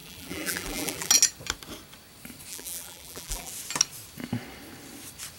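Scattered light metallic clinks and taps as two Zippo lighters are handled and set onto small display stands.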